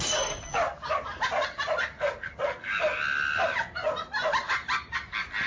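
A dog barking over and over in short yips, about three a second, with a higher drawn-out whine partway through.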